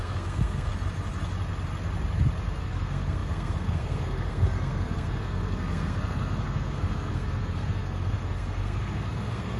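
Steady low rumble of a car's engine and tyres, heard from inside the cabin while driving slowly.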